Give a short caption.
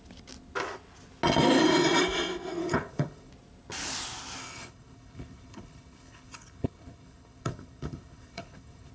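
Painting supplies being handled: scattered small clinks, clicks and taps of brushes, paint containers and a palette.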